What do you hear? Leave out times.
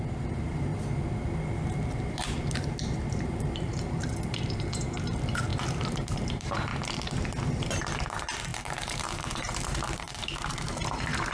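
Scattered clicks and taps of cookware on a gas stove.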